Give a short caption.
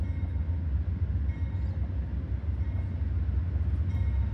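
Amtrak diesel-electric passenger locomotive approaching with its train, the engine rumbling low and steady.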